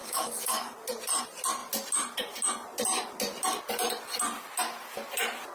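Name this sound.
clothes hangers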